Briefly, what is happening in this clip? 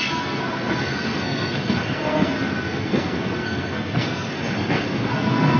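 Electric suburban trains running, heard from aboard one of them: wheels rumbling and clattering over rail joints and points, with brief wheel squeals on the curves and a steady high tone throughout.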